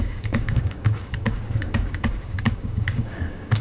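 Pen or stylus tapping and scratching on a tablet writing surface during handwriting: a faint run of light, irregular clicks, several a second, over a low steady hum.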